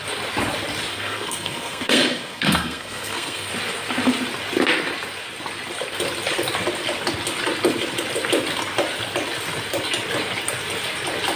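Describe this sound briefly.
Milk with carrots and rice simmering in a pan, a steady bubbling hiss.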